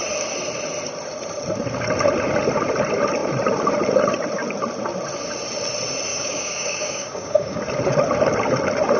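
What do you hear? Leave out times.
A scuba diver breathing through a regulator underwater: a hissing inhale.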